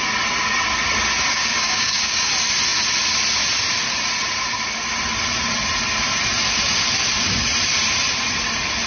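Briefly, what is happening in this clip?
Steam saddle-tank locomotive starting away with its train: steady hissing of steam.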